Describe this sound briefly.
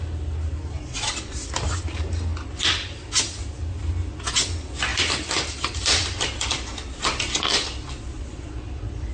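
Sleeved trading cards being shuffled, handled and laid down on a cloth playmat: quiet, intermittent sharp clicks and card slaps, bunched in a few busy spells.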